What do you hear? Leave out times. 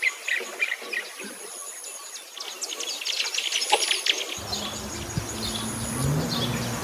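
Songbirds chirping and singing, with a thin high repeating buzz above them.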